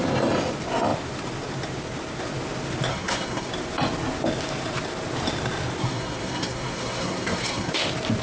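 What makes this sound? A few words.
screw jack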